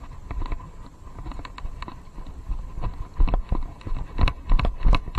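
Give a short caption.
Loose chest-harness camera knocking and clicking in its mount as it is jostled on horseback, mixed with the dull steps of the barefoot horse.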